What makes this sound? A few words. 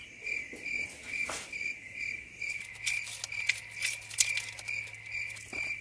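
insect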